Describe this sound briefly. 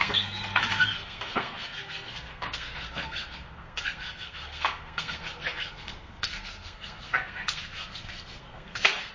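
Metal parts clinking and knocking as a car's front steering knuckle and steel press tooling are handled on a hydraulic press bed, with short metallic rings.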